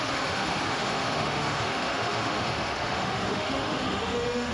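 Fordson Dexta tractor's engine idling steadily at close range.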